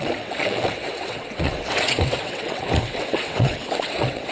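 Kayak moving through choppy creek current: rushing water against the hull, with irregular slaps and splashes, the loudest about three seconds in.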